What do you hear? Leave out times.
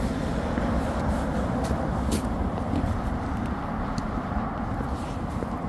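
Steady low rumble of road traffic.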